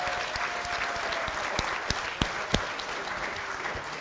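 Audience applauding: a steady round of many hands clapping, easing off a little near the end.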